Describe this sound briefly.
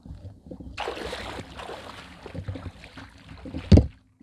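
Canoe paddling: water splashing in two longer stretches of strokes, with sharp knocks.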